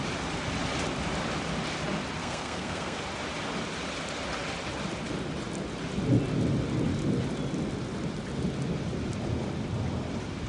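Steady rain falling, with a roll of thunder about halfway through that rumbles low and fades away over a few seconds.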